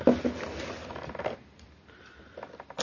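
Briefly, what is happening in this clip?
Clear plastic and cardboard toy packaging crinkling and rustling as it is handled and opened, with sharp crackles.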